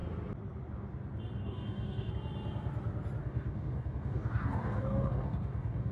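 Street traffic, with a vehicle engine's steady low rumble throughout. A short high tone sounds about one and a half seconds in, and a brief louder sweep about four and a half seconds in.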